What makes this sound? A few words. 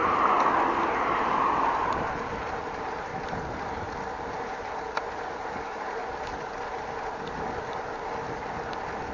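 car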